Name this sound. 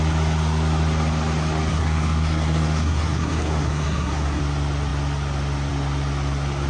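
electric fan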